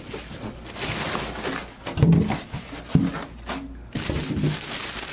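Styrofoam packing end caps being pulled off a printer in a clear plastic bag: plastic crinkling and foam rubbing, with a few short squeaks from the foam.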